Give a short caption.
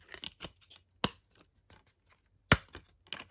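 Blu-ray discs being handled on the plastic hub trays of a metal steelbook case: a string of sharp plastic clicks and snaps as discs come off and go back onto the hubs.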